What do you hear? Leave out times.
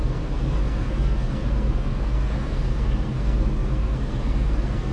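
Passenger ship under way: a steady low engine hum, with a throbbing pulse underneath and a haze of water and wind noise.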